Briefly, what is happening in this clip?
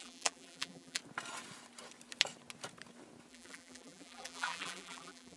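Scoop shovel scraping and clinking in a wood stove's firebox as hot coals and ash are scooped up.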